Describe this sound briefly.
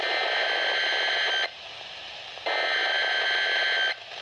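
Midland WR120 weather radio activating for a severe thunderstorm watch: hissy broadcast with three short bursts of warbling data tones, the coded alert header.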